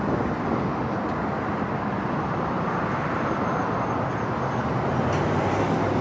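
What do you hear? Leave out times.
Steady outdoor road-traffic and construction-site noise.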